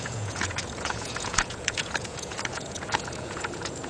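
Footsteps on asphalt: a German Shepherd's claws and pads clicking on the pavement with a person's steps alongside, a quick irregular series of light clicks and taps.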